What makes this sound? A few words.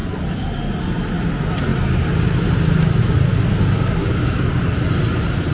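traffic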